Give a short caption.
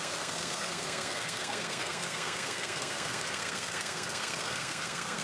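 Water running steadily into a bathtub, a constant rush at an even level throughout.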